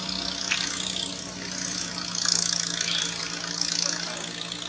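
Steady low engine hum, with a wavering high hiss over it and a few faint clicks.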